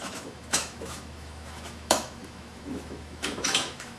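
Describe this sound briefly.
Metal sunflower petals being bent by gloved hands at a bench vise: irregular light clinks, taps and scrapes of sheet metal.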